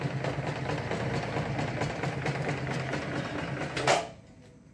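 A homemade semi-automatic chain-link fence machine, its electric motor driving a belt and gearbox, starts abruptly and runs with a steady mechanical clatter for about four and a half seconds, then stops with a sharp clunk. This is the machine's timer panel restarting it automatically after its set pause and stopping it again.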